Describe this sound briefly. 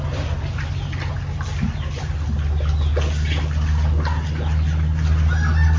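Chickens clucking and chicks peeping around a pig feeder, over a steady low hum. Pigs chew at the trough.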